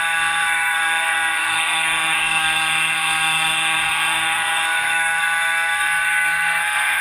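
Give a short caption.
Jett .90 two-stroke glow engine of a Midwest Super Hots RC plane running at high throttle in flight, heard close up from a camera mounted on the plane's belly.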